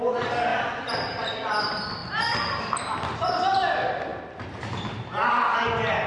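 Basketball game on a wooden gym floor: players calling out to each other, a basketball bouncing and short high shoe squeaks, all echoing in a large hall.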